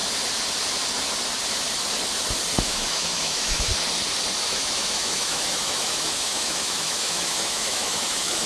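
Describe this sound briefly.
Steady hiss of water falling down a waterfall.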